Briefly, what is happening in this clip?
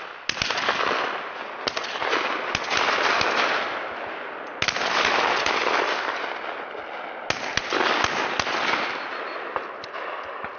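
Shotgun fire from several hunters at ducks flying over: bursts of sharp shots, several in quick succession, coming again and again.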